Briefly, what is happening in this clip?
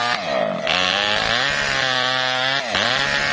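Maestro two-stroke chainsaw at full throttle, rip-cutting a coconut-palm (glugu) log lengthwise.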